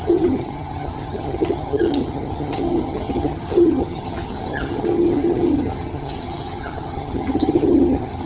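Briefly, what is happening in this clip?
A dove cooing.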